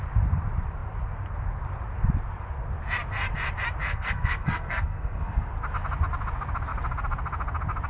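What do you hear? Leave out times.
Canada geese honking and clucking.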